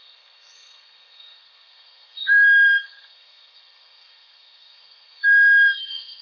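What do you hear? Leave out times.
Recorded songs of cloud-forest songbirds. Four bursts of rapid, high twittering trills come first.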